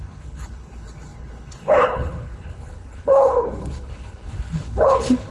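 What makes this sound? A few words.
dog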